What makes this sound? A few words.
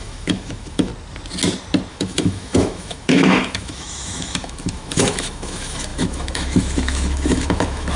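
cordless drill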